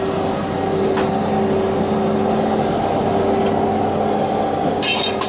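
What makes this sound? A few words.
engine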